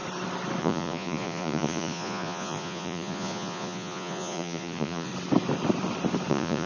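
Electric insect killer humming steadily, with several short clicks in the second half.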